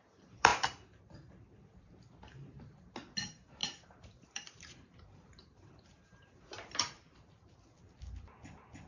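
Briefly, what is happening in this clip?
Cutlery clinking and tapping on ceramic plates and dishes, in scattered irregular knocks.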